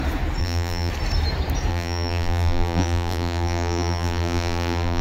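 A small bird chirping in short high notes, repeated every second or so, over a steady low rumble.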